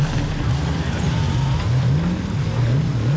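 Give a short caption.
Racing jet skis' engines droning and wavering in pitch offshore, over wind and surf.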